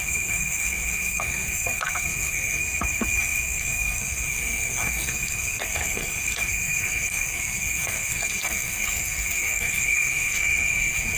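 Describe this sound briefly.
Steady night chorus of insects chirring without a break, two high-pitched layers one above the other, with a few faint clicks and taps.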